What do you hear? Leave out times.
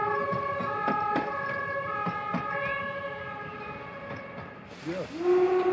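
Steam locomotive whistle blowing long blasts that shift in pitch, with wheel clicks from the coaches rolling past.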